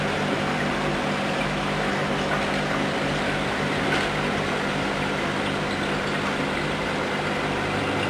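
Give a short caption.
Steady electric hum from aquarium equipment with water trickling and splashing in the tank.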